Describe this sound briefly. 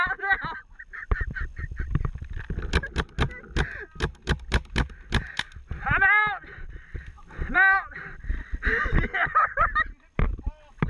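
Paintball markers firing.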